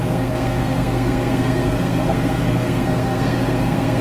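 Steady low background hum with several faint held tones and a light hiss.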